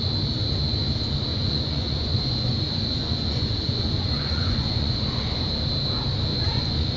Rotermani air ventilation system, WLD - Toomas Thetlff : Rotermani air ventilation system, WLD
Tallinn, Estonia, 19 July 2011